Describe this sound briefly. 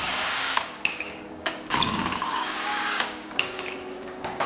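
Cordless drill with a lug-nut socket spinning the lug nuts off a car's front wheel, in several short runs of the motor with pauses between.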